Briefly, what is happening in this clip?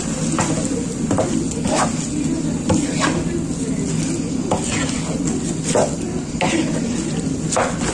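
Food sizzling as it fries in a pan.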